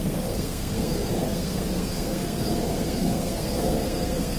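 A cricket chirping steadily, a little under two short high chirps a second, over a low rumble.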